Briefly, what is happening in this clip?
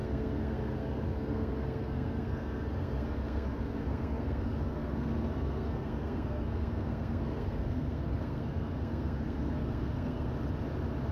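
Toyota Coaster bus's six-cylinder engine running steadily under load through its five-speed manual gearbox, heard from inside the cab as a loud, even hum.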